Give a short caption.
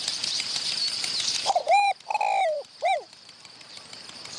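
Spotted dove cooing.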